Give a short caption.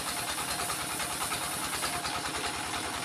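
Stationary diesel engine running steadily at a fast even beat, driving a sawmill's circular saw as a waru log is cut into planks. A steady high tone and a hiss from the cutting ride over the engine and change in strength a few times.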